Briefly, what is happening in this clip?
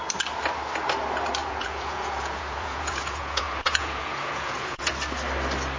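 Irregular metallic clicks and clinks of a hand tool as the 10 mm bolt holding an ignition coil is refitted to the engine's valve cover, over a steady low hum.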